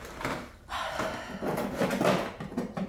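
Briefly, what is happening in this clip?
Rustling and irregular light knocks of things being handled and set down.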